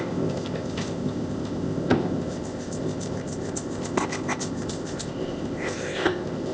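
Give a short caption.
Chef's knife slicing through a raw beef tenderloin, scraping and rasping, with a few short knocks of the blade on a bamboo cutting board. A faint steady hum runs underneath.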